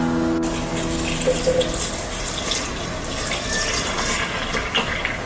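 Milk being poured from a measuring cup into a plastic blender jar, a faint pouring and splashing of liquid.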